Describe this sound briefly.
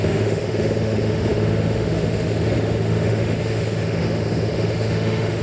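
Repowered John Deere 4020 tractor's diesel engine running hard under load, pulling a weight-transfer sled, with a steady pitch.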